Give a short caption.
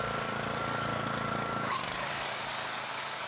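A WEN 4,000-watt inverter generator's 212cc engine pull-started on choke from cold: a couple of sharp recoil pulls.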